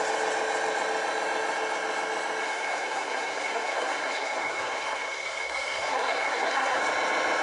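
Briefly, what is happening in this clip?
RC Globe Liner truck's sound module playing a diesel engine idling, with a steady whine alongside as the hydraulic tipper body is lowered.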